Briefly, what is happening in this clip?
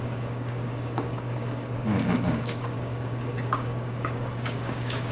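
Close-miked chewing.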